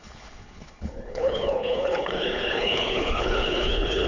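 Electric skateboard starting off: a high whine from its motor that wavers and then slowly rises as it picks up speed, over the rumble of the wheels on pavement, beginning about a second in.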